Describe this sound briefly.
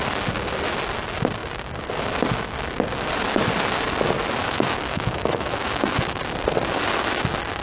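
Fireworks display.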